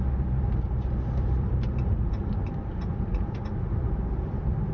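Steady low road and engine drone heard inside the cabin of a 2019 Chrysler 300S with a 3.6-litre V6, cruising on a highway.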